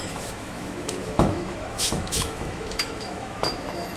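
A ratchet wrench and socket knocking and clinking against metal at a motorcycle engine's exhaust header: five or so short, sharp knocks spread over a few seconds, some leaving a brief faint ring.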